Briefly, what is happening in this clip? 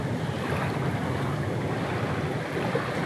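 Seaside ambience: a steady rush of small waves and wind on the microphone.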